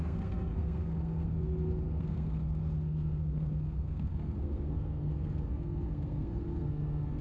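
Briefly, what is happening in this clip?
Airbus A319 heard from inside the cabin during the landing rollout: a steady low rumble of the wheels and airframe on the runway under the hum of the jet engines.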